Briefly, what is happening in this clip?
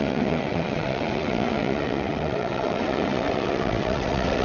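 LMS Black Five steam locomotive running through with its train of coaches.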